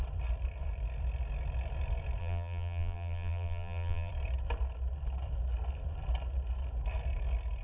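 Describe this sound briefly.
Wind buffeting the microphone of a camera mounted on a moving bicycle, a steady heavy rumble, with road and tyre noise.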